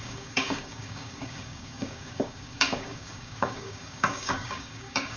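Wooden spoon stirring minced chicken and diced carrots frying in oil in a stainless steel pot. A steady low sizzle runs under irregular scrapes and knocks of the spoon against the pot, the sharpest about two and a half seconds in.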